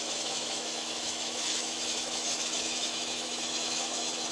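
Steady hiss with an even low hum from the fire-training container's equipment.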